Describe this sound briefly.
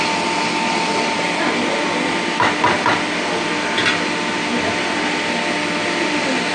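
Grated carrot frying in ghee in a steel pan, a steady sizzle, with a spoon knocking against the pan now and then as it is stirred, including three quick knocks close together late on.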